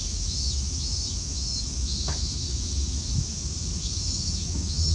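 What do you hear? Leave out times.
Steady, high-pitched chorus of insects.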